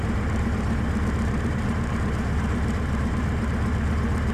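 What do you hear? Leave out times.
Biplane piston engine and propeller running steadily at low power while taxiing, heard from the open cockpit.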